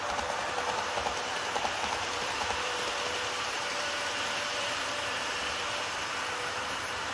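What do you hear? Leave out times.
HO-gauge model electric train, an E233-series model, running on the layout: its wheels click over the rail joints as it passes close by, over a steady motor whine.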